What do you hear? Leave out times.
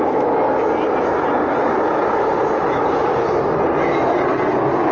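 CF-188 Hornet fighter jet's twin General Electric F404 turbofans running in afterburner, a loud continuous roar as the jet manoeuvres overhead.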